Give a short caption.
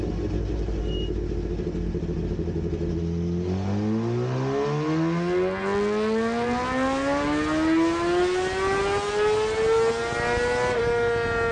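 Suzuki GSX-R1000 inline-four superbike engine on a dyno, running through a full Yoshimura titanium exhaust.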